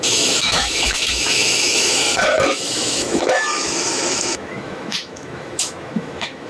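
Steam hissing in a steamer, with a few knocks and clatters of the glass dish and pot. It cuts off suddenly, followed by three light taps of a spatula against the glass dish.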